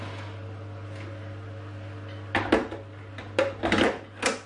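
A quick series of hard plastic clunks and knocks as a countertop blender pitcher is handled and seated on its motor base, over a steady low hum. The blender motor is not yet running.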